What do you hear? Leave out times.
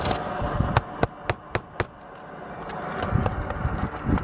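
Hammer driving roofing nails through a radon pipe's roof boot flange into the shingled roof.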